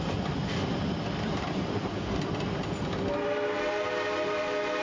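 Narrow-gauge train running, with the rumble and clatter of the cars. About three seconds in, the Shay geared steam locomotive's whistle starts blowing, several steady tones at once, and is still sounding at the end.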